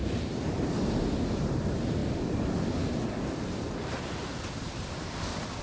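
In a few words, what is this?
ocean waves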